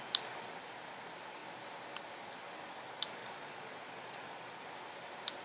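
Sharp clicks of the buttons and control wheel on the back of a Sony a6000 camera being pressed: three clear clicks two to three seconds apart, with two fainter ticks between, over a faint steady hiss.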